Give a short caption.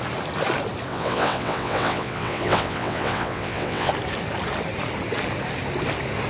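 Footsteps splashing through shallow floodwater on a paved road in open sandals, a sharp splash with each step.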